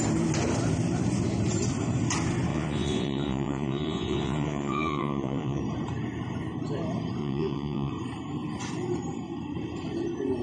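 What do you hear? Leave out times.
Street noise.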